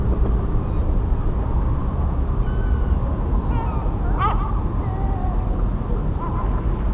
gager: hafen - the city, the country & me: harbour
recorded on landing stage in the port; seagulls and other busy birds
the city, the country & me: march 6, 2013
6 March 2013, ~17:00